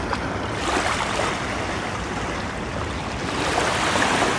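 Small waves lapping and washing onto a sandy shore. It is a steady wash that swells a little twice.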